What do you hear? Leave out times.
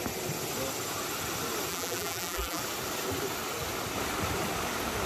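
Mountain stream rushing steadily over granite rocks, with faint voices in the background.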